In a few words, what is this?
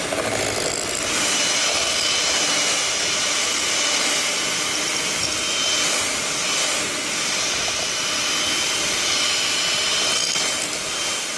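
hand mixer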